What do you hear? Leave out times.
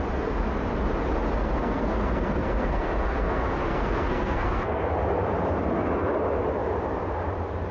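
Jet engines of an Airbus A330-200 at takeoff power on its takeoff roll, a steady, loud jet noise.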